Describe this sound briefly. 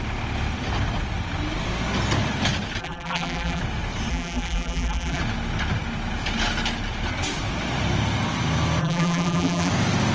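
Peterbilt 520 garbage truck with a McNeilus AutoReach side-loader body, its diesel running as it drives along the curb and stops, with several short air-brake hisses.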